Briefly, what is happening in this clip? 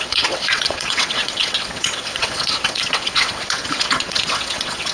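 Three 24-day-old Rhodesian Ridgeback puppies lapping and chewing soaked food rings: a dense, continuous run of wet smacks and clicks.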